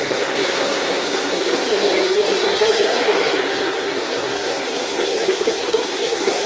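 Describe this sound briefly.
Go-karts driving laps on an indoor track, a steady motor drone whose pitch slowly wavers up and down as they run.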